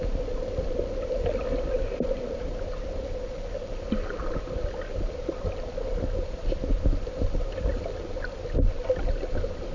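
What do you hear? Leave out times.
Muffled sound picked up by a camera held underwater: a steady faint hum over a low rumble of water, with scattered clicks and knocks.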